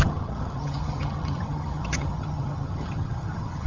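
Wind rumbling on the microphone, with a few faint clicks from handling the fishing rod and reel.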